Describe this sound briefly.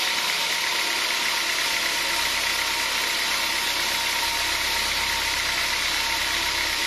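Large band sawmill running as its band blade cuts lengthwise through a big log: steady machine noise with a faint steady whine.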